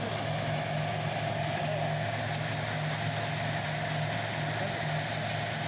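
Stone-crusher plant machinery, the crusher and its belt conveyors, running with a steady, loud mechanical drone: a low hum with a constant higher whine over it.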